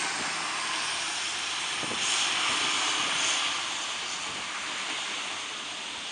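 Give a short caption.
Road traffic: a fire ladder truck and cars driving past on wet pavement, a diesel engine and tyre hiss, with no siren. The sound jumps abruptly a few times.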